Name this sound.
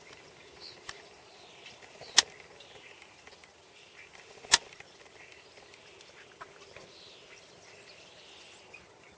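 outdoor ambience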